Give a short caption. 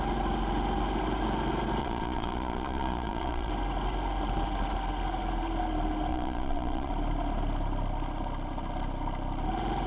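Vehicle engine running while driving on city roads, its pitch rising and falling several times as the speed changes, over a steady low rumble.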